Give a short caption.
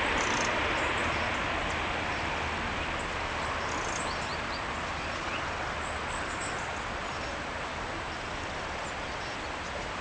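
A broad rushing noise that slowly fades away.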